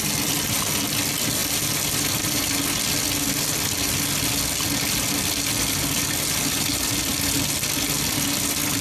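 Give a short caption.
Tap water running steadily into a lab sink through a water aspirator, drawing the vacuum for suction filtration through a Büchner funnel.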